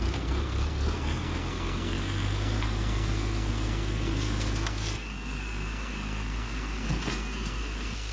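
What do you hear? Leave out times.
Engines of heavy construction machinery, a concrete mixer-pump and a wheel loader, running steadily with a low hum, with a few sharp knocks and clanks.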